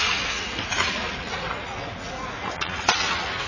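Ice hockey faceoff: a sudden loud clack of sticks as the puck is dropped, then skate blades scraping the ice as play breaks away. A single sharp crack about three seconds in.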